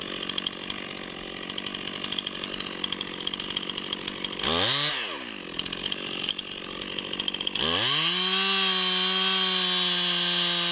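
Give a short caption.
Stihl MS 362 two-stroke chainsaw cutting through a pine trunk at full throttle, its pitch dipping and recovering as the chain bogs in the wood.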